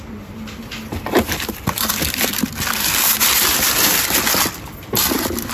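Crinkling and rustling of crumpled wrapping paper in a shoe box as a patent leather sneaker is lifted out. Two sharp knocks stand out, about a second in and about four seconds in.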